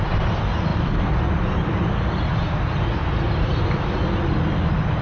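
Steady outdoor background noise with a low rumble underneath, unchanging throughout.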